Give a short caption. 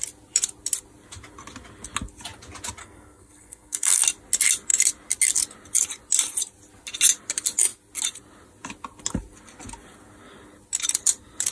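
Handling of a garden shredder's metal gearbox parts on a workbench.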